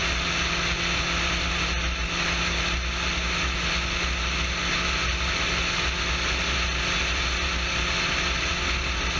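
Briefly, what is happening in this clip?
Spec Racer Ford's engine running hard at steady high speed, heard onboard over heavy wind rush, its pitch holding nearly level.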